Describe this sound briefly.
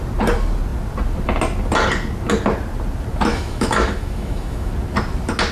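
Irregular light clicks and taps of small metal fittings and a hand tool being worked on the mounting hardware of a plastic motorcycle fuel tank.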